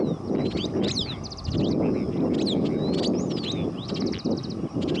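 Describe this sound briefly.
Wind gusting on the microphone, over birds calling in open grassland: many short, sharp falling chirps and two brief rapid trills.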